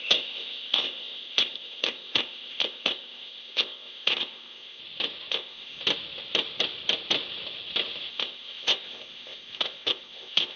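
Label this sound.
fireworks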